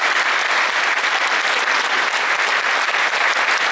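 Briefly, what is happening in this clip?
Large audience applauding, steady dense clapping.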